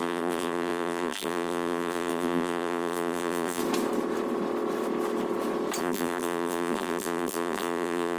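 Hands kneading a ball of dough on a floured tabletop, giving a few scattered soft taps and knocks, the sharpest about a second in. A faint steady hum runs underneath.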